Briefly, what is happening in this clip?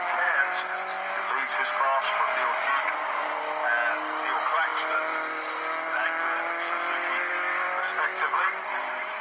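Racing car engines running past on a circuit, several engine notes sounding together and drifting slowly in pitch as the cars go by.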